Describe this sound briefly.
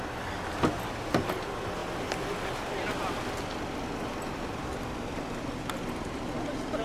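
Steady rumble of a car engine running.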